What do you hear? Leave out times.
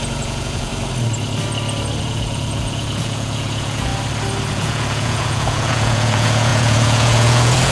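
A few clicks and a knock.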